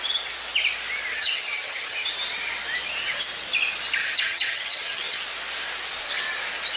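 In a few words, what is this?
birds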